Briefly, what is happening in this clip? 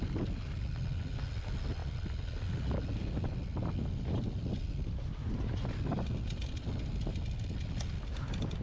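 Wind and trail rumble on the microphone of a moving mountain bike.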